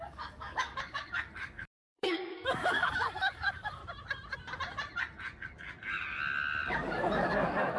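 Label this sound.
laughter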